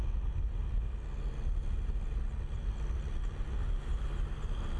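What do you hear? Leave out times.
Farm tractor engines running steadily under load, with a rotary tiller churning through wet mud.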